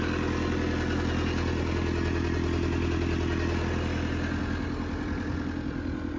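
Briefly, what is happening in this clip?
Gehl 4625 SX skid steer's diesel engine idling steadily.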